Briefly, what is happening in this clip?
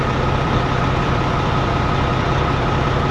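ERF EC11 lorry's Cummins M11 straight-six diesel running steadily at low revs, heard from inside the cab, with a thin steady high whine over it.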